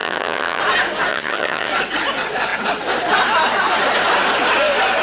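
Television studio audience laughing: a long, steady wave of crowd laughter following a joke's punchline.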